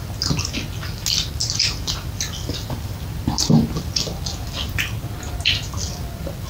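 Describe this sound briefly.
Close-miked chewing and soft wet mouth sounds of someone eating soft rice by hand, with irregular small clicks and smacks.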